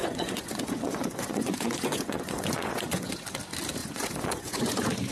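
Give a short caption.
Irregular knocks, slaps and rustling as fish and a nylon gill net are handled on a boat deck, over a steady low rumble.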